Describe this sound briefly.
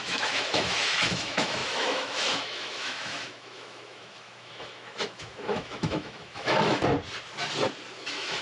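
Plywood drawer assembly handled and slid into a wooden cabinet opening: wood knocking, rubbing and scraping against the frame.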